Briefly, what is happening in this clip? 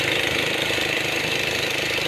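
A boat's engine running steadily at close range, with a rapid, even knocking.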